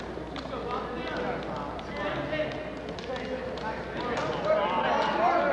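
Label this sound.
crowd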